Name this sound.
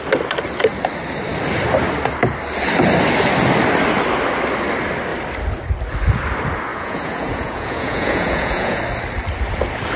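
waves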